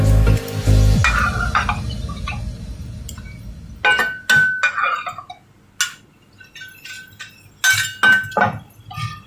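Metal spatula clinking against a stainless mesh strainer and the rim of a frying pan while fried potato chips are scooped out of the oil. There are several sharp metallic clinks with a short ring: a group of three about three and a half seconds in, a single one a second later, and another group of three near the end.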